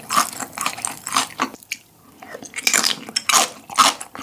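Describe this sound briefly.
Crispy honey-glazed fried chicken (Honey Combo) being bitten and chewed close to the microphone: a long run of quick, sharp crunches.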